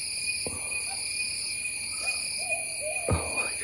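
Steady high-pitched insect chorus with a few short, arched calls from an unseen animal and two faint knocks.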